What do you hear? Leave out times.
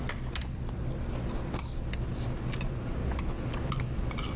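Metal spoon and chopsticks clinking against a small stainless-steel bowl while eating: many light, irregular clinks over a steady low rumble.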